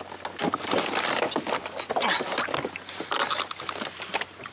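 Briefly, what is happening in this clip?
Water lapping and splashing against the hull of an anchored kayak, with irregular small knocks and clicks.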